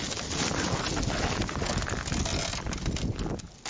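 Wind rushing across the microphone over a dense crackling and crunching of lake ice. The rushing eases about three and a half seconds in, leaving separate sharp crunches.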